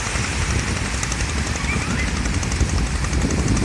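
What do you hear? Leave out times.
Wind buffeting the microphone on an open seashore: an uneven low rumble that rises and falls without a regular beat.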